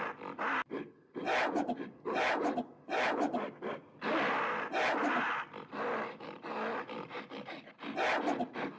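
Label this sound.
gorilla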